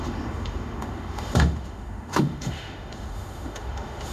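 Iveco truck cab door being opened: a sharp clunk of the latch about one and a half seconds in, a second knock shortly after, and a fainter knock near the end.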